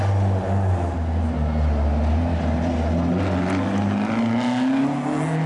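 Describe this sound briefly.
Rally car engine running hard under acceleration.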